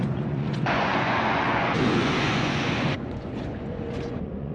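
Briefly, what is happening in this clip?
Steady rushing hiss of wind and rain on a wet street, jumping abruptly up and down in level several times as the footage cuts between short takes.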